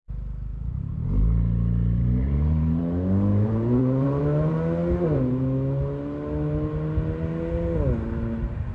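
Ford Focus ST Wagon accelerating hard through a CGW aftermarket cat-back exhaust, the engine note rising in pitch through the gears with two upshifts, about halfway through and near the end, each dropping the revs before it climbs again.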